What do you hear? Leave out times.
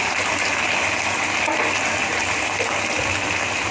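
Sliced potatoes sizzling in oil in a wok while a metal spatula stirs and scrapes them, clicking against the pan now and then.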